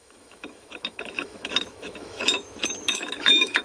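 Ratchet wrench clicking in short, irregular runs as the bolts of a ski-boom clamp are tightened onto a boat's ski pylon. The clicking starts about half a second in and gets busier in the second half.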